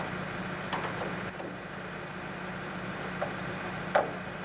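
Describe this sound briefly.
An engine running steadily, with a few sharp knocks.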